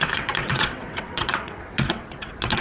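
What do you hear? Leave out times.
Typing on a computer keyboard.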